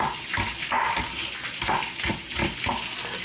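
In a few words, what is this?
frying meat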